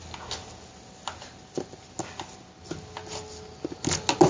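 Hands handling a thick green cloud cream slime: faint scattered clicks and small sticky taps, then a few louder knocks about four seconds in as the hand comes back down onto the board.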